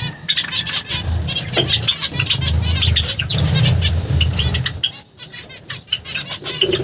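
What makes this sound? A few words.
finch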